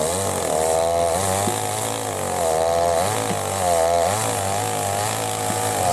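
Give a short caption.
Small chainsaw cutting through a rotten log.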